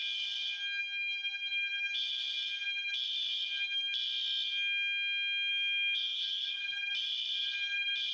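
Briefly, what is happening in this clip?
System Sensor fire alarm horns, an older and a newer unit, sounding together in the temporal-three evacuation pattern: three blasts, a pause, repeating, over a steady tone underneath. Pretty loud.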